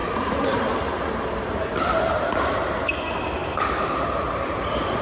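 Pickleball rally: several sharp pops of paddles hitting the plastic ball, the loudest two about half a second apart near the middle, with short squeaks of sneakers on the hardwood court and a murmur of spectators.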